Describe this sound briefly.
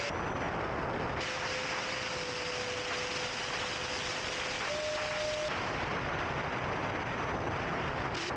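E-flite Habu STS's 70 mm electric ducted fan on a 4S battery, heard from on board the jet.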